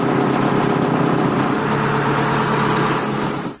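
A fishing boat's engine running steadily with a low hum, under a loud, even hiss. It cuts off just before the end.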